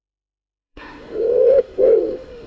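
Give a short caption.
Pigeon cooing.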